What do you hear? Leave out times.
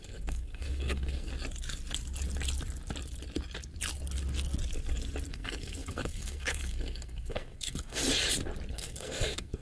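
Close-miked eating sounds: a person biting, chewing and crunching food, with many quick sharp clicks and scraping noises.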